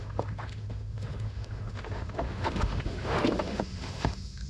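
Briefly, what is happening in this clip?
Kayak paddles dipping and pulling through calm water, with splashes, drips and a few sharp knocks.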